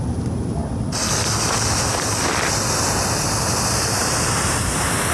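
A fountain firework catches about a second in and sprays sparks with a steady, high hiss. A few crackles come just after it lights, and a faint whistle slowly rises in pitch underneath.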